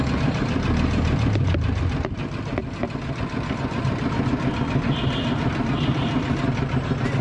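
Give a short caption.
Steady street traffic noise.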